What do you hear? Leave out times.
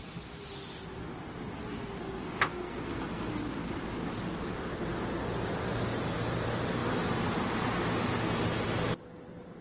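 SEPTA Silverliner IV electric commuter train pulling into the station and passing close by, the rumble of its wheels and motors building as it comes alongside, with a brief hiss early on, a falling whine as it slows and a single sharp click.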